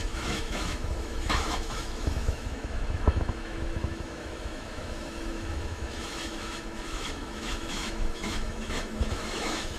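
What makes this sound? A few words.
spray foam gun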